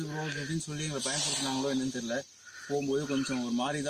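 A man talking, with a faint steady high-pitched insect chirring behind his voice.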